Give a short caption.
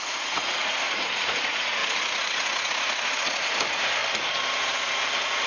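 Mack LEU garbage truck with a Labrie side-loader body running at the curb: a steady engine and hydraulic noise with a faint high whine that rises and falls. A few sharp knocks come through.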